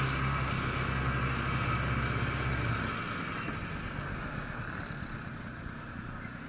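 1976 Ski-Doo Olympique 300M's single-cylinder two-stroke engine running as the snowmobile rides along. About two and a half seconds in it eases off and the sled slows, and the sound grows gradually quieter.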